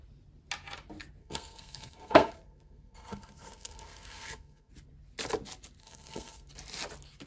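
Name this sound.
plastic packaging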